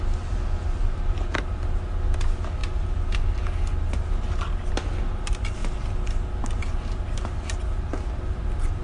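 A steady low rumble, with many small clicks and ticks from shoelaces being pulled through the eyelets of a canvas high-top sneaker and drawn tight.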